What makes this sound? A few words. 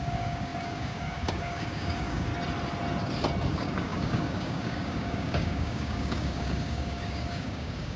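crossing bell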